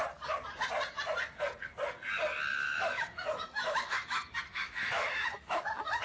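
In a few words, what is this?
dog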